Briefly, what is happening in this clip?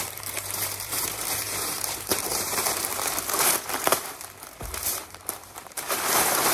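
A plastic courier bag crinkling and rustling as it is handled and opened.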